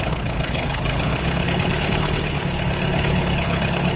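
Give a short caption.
1953 MG TD's 1250 cc XPAG four-cylinder engine idling on twin SU carburetors while the mixture is being adjusted.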